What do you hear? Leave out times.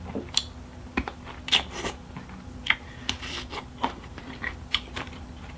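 Close-up chewing of flat, thin-crust pizza: irregular crunches and mouth clicks.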